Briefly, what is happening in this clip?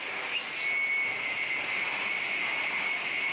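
Automated crosscut saw running continuously with a steady high whine over machine noise.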